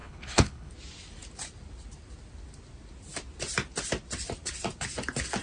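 A deck of tarot cards being handled and shuffled by hand: one sharp tap a little under half a second in, then a run of quick, soft card clicks from about halfway through.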